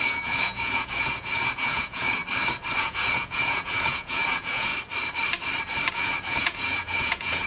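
Sandpaper on a long metal fret-leveling beam scraping back and forth across a guitar neck's EVO gold fret wire, in a steady rhythm of about three strokes a second. The frets are being leveled with only the tool's own weight as pressure.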